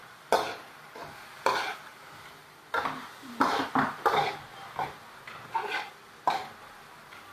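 Metal tongs stirring and tossing vegetables in a steel wok, about ten sharp, irregular clacks and scrapes of metal on metal, over a faint steady hiss.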